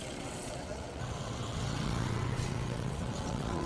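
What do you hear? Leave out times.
Outdoor street ambience of passing traffic and indistinct crowd voices.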